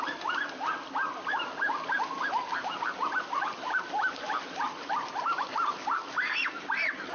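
A flock of ducks calling over and over, many short rising-and-falling calls overlapping, several a second, over the steady rush of stream water.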